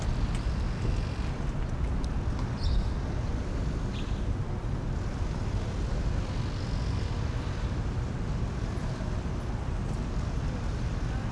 Cianjhen District, Kaohsiung - Afternoon
in the Small community park, Sony PCM D50
高雄市 (Kaohsiung City), 中華民國, 5 April 2012, 14:41